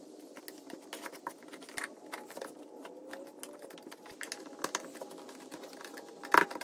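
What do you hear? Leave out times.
Light, irregular clicks and taps of small wooden parts being fitted into slots and set down by hand.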